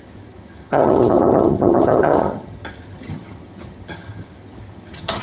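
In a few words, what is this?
door knock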